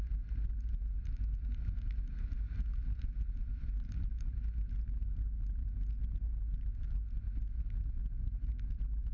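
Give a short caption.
Steady low rumble of a Jeep Patriot driving along a rough, wet dirt road, with scattered small clicks from the road surface.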